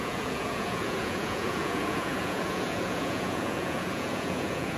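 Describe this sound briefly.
Steady rushing noise of automatic car wash tunnel equipment running, even and unbroken.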